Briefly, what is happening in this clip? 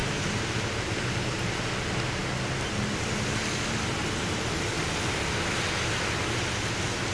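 Steady roadside roar: an idling fire engine and traffic passing on wet pavement, with wind on the microphone.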